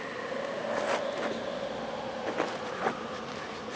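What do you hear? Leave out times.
A fly buzzing continuously, its pitch wavering slightly as it moves about, with a few faint scattered clicks.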